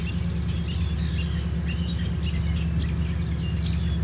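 Several small songbirds chirping and twittering in quick short notes, over a steady low hum.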